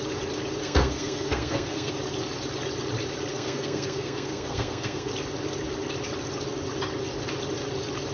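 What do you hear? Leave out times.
Tilapia fillets frying in hot oil: a steady sizzle with small crackles over a low steady hum.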